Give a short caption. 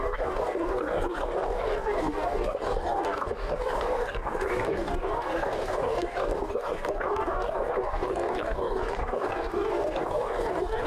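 River water flowing, heard underwater through a hydrophone: a steady, dense rush that holds level throughout.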